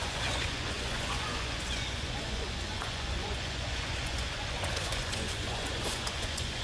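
Steady outdoor background noise with a low rumble, faint distant voices and a single sharp click about two and a half seconds in.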